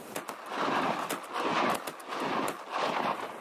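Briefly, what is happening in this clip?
Gusty wind rushing over the microphone.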